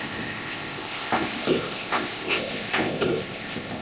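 Metal spatula stirring and scraping spices into onion-tomato masala frying in mustard oil in a metal kadai, over a steady sizzle. From about a second in, the spatula scrapes and knocks against the pan about twice a second.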